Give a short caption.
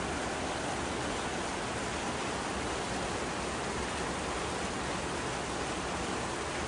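Heavy rain falling steadily onto wet, puddled pavement: a dense, even wash of rain noise that holds at one level throughout.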